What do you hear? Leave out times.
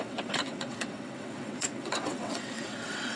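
Light plastic clicks and rattles of wiring-harness connectors being handled and plugged into the radio module.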